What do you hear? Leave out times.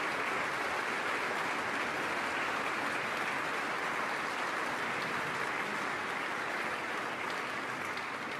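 Sustained applause as the track's outro.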